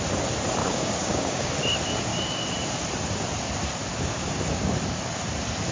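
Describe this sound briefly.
Rough sea surf: waves breaking offshore and foam washing up the sand in a continuous loud rush, with wind on the microphone.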